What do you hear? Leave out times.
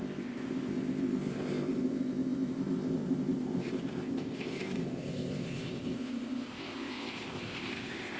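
Engines of several muscle race cars running through a corner at once, their notes rising and falling as the drivers brake and accelerate.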